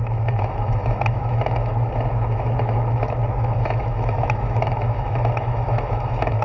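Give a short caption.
Steady wind and road noise from a bicycle in motion, picked up by a handlebar-mounted GoPro: a heavy low rumble with scattered small clicks and rattles from the bike.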